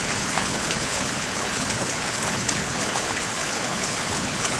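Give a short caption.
Heavy rain pouring steadily.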